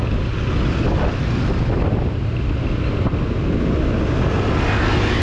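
Motor scooter riding at speed: steady engine and road rumble with wind rushing over the microphone, the hiss growing brighter near the end.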